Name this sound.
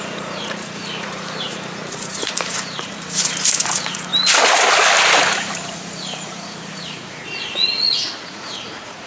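cast net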